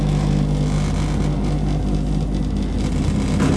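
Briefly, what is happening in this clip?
Schindler hydraulic elevator running: a steady low hum from its hydraulic drive as the car travels.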